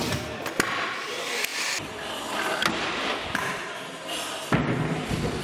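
Trick scooter wheels rolling and scraping over concrete and the edge of a wooden box, broken by several sharp clacks of landings and impacts.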